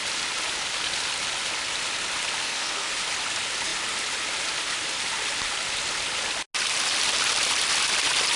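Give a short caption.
Small forest waterfall, its thin stream splashing down over rocks in a steady hiss.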